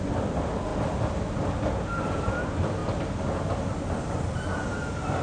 Howling escalators, Hradčanská
Howling escalators in Hradčanská metro station.
25 June 2011